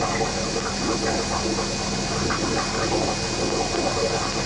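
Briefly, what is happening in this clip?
Aquarium aeration bubbling: a steady run of small irregular bubbling and patter over a low steady electrical hum.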